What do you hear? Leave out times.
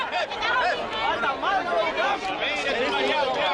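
Crowd chatter: many people talking at once, their voices overlapping with no single speaker standing out.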